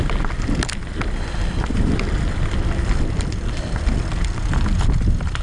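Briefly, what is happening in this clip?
Wind and handling noise on the microphone of a handheld camera carried by a moving cyclist: a steady low rumble with crackle.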